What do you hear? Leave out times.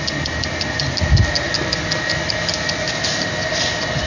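Cats crunching dry kibble.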